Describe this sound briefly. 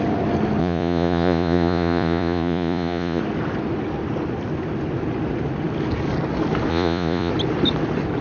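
Motorboat engine humming steadily as boats pass on the water, under wind noise on the microphone and the wash of the sea.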